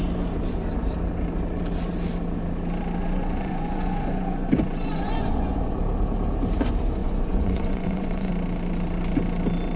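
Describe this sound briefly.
Car driving slowly in city traffic, heard from inside the cabin.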